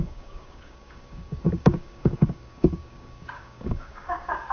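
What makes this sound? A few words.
knocking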